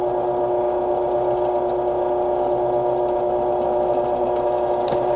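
Benchtop drill press motor running with a steady hum while a 5/32 bit drills a hole into a rocket body tube, with a brief tick about five seconds in.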